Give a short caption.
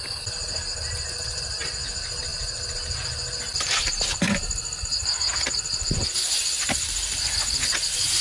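Crickets chirping steadily in a high pulsing trill, with a few sharp knocks as bamboo skewers of eel are set down on a wire grill rack over charcoal.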